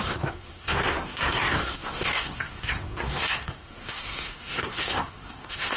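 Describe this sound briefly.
Sheets of paper from a printed cross-stitch chart rustling as the pages are lifted, turned and shifted by hand, in a dozen or so irregular swishes.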